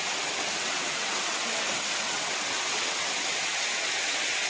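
A steady, even rushing hiss, strongest in the high range, with no breaks or changes in level.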